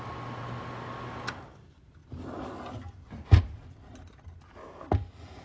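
Kodak Carousel slide projector's fan motor running with a steady hum and faint whine, cut off by a switch click about one and a half seconds in. Then handling noise and two sharp knocks, the first the loudest, as the opened projector is turned and set down on the bench.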